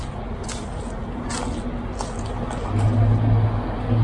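Footsteps crunching on bark mulch about every three-quarters of a second, over the steady low hum of a nearby vehicle engine. The hum grows louder about three seconds in.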